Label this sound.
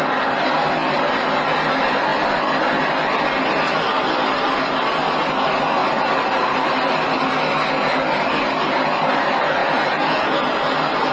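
gas torch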